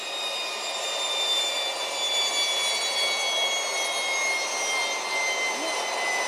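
Gas turbine jet engine on a lawn tractor running with a steady rush and a high turbine whine made of several tones that slowly fall in pitch.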